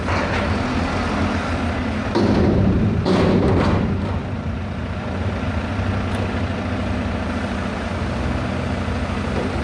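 Mack McNeilus front-loader garbage truck's diesel engine running steadily, with two loud metal bangs about a second apart as the dumpster is emptied over the cab.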